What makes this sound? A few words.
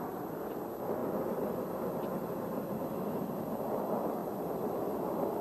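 aircraft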